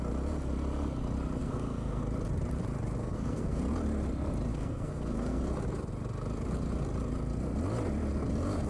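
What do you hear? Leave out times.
Motorcycle engine running over a rough trail, rising and falling in pitch several times as the throttle is worked, heard through a helmet-mounted camera.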